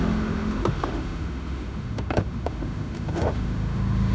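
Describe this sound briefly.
Toyota Vios engine idling steadily, heard inside the cabin. Over it come several sharp clicks and taps as an adapter is handled and plugged into the cigarette-lighter socket.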